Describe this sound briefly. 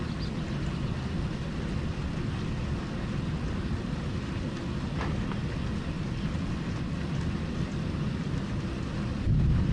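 Thunder over steady rain.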